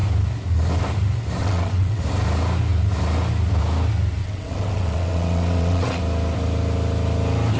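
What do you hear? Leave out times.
Mitsubishi Colt T120's four-cylinder petrol engine running loud and uneven with its mufflers off, revving up and down with rapid irregular pops through the open exhaust while its carburettor is dosed with cleaner spray.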